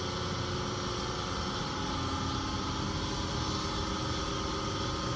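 Rain boot making machine running: a steady mechanical hum with several constant tones over a low rumble.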